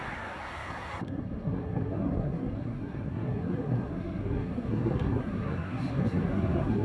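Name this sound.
RC plane motor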